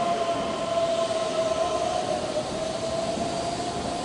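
Keihan 7000 series electric train pulling into a station platform at low speed and braking to a stop. A steady whine falls slightly in pitch over running noise.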